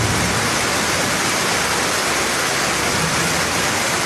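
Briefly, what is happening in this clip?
Steady rush of a flooded, fast-flowing muddy river in the rain, with a few low rumbles now and then.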